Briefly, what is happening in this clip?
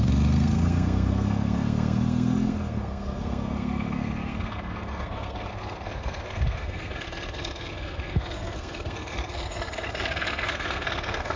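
Diesel locomotive engine working as it approaches hauling coaches.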